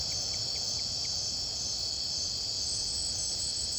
Laguna Chacahua - Night in Chacahua, crickets and seawaves
During the night in the Laguna of Chacahua. Some crickets are singing, sound of the pacific ocean in background.
Recorded by a binaural of 2 Sanken Cos11D on an Olympus LS5